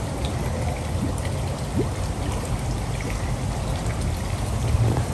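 Pond water splashing and trickling as red-tailed catfish swirl at the surface for a hand-held piece of fish, over a steady low rumble.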